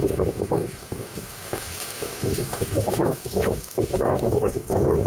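Wind buffeting the camera microphone: an irregular low rumble that surges and drops in gusts, strongest around the middle and through the last second and a half.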